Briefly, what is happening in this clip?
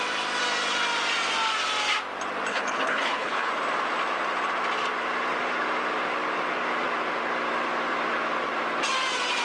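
Sawmill head saw running and cutting logs as the carriage feeds them through. Its whine sags in pitch as the blade takes the load of each cut.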